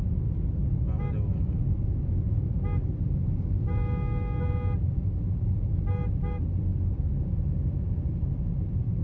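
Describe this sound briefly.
Steady low road and engine rumble inside a moving vehicle's cabin, with a vehicle horn honking in a string of toots.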